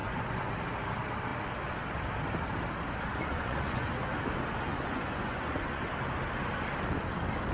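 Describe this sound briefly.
Car driving on a road: a steady low rumble of tyres and engine with traffic noise.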